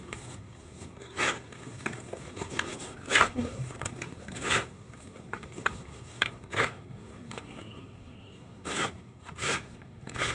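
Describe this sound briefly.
Hands sifting dry, dusty dirt and cement powder and squeezing soft cement balls until they crumble: irregular gritty crunches and crackles, with quieter gaps between handfuls.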